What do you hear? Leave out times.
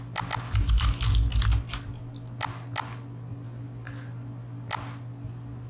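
Computer keyboard being typed on.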